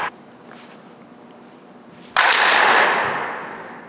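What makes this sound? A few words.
softball bat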